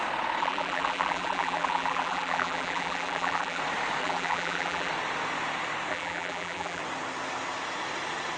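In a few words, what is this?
fire truck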